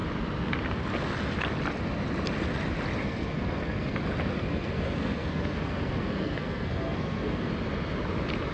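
Steady rush of fast-flowing river water below a dam, with wind on the microphone. A few faint clicks over it, the sharpest about one and a half seconds in.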